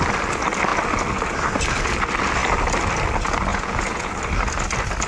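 Specialized Kenevo electric mountain bike descending a dusty singletrack of loose stones: steady wind rush on the camera microphone and the tyres rolling over dirt and gravel, with many small clicks and rattles from stones and the bike.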